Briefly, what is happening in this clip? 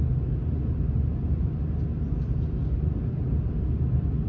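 Cabin noise of a V/Line regional diesel passenger train running at speed: a steady low rumble of wheels on track and engine.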